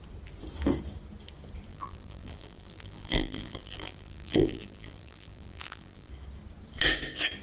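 A metal fork cutting down through a slice of galette and clinking against the plate: a soft knock about half a second in, then three sharp clinks, the last the loudest.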